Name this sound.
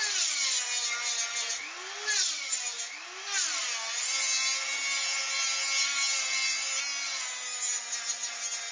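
rasp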